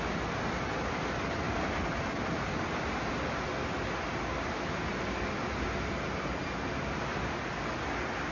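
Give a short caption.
Conveyor car wash tunnel in operation: a steady, loud rushing hiss of water spray and cloth brushes and mitter curtains working over a car.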